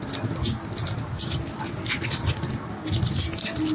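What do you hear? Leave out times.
Irregular run of sharp clicks and taps from the opened Oppo A15s phone being handled and pressed by hand, its plastic and metal parts knocking against each other and against the bench.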